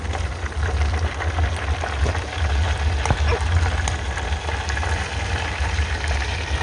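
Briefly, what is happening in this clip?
Food sizzling and frying in a metal tray over a small wood fire, with a utensil stirring it and a few sharp knocks scattered through. A steady low rumble runs underneath.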